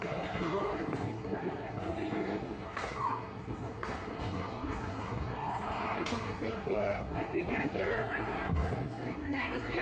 Soundscapes > Urban
Dutch hockey girls being trained by a male coach. Recorded in the afternoon with an iPhone 16 in stereo.